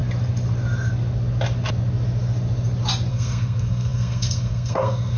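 Light clicks and knocks of containers and utensils handled on a kitchen counter, with a louder short knock about five seconds in, over a steady low hum.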